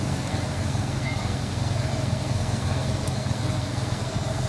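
Toyota 60 series Land Cruiser engine running steadily at low revs as the truck crawls slowly through a washout.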